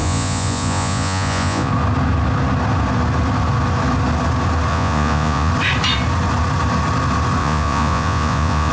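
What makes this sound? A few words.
welding arc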